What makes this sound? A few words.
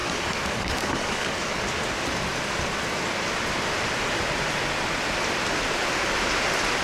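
rain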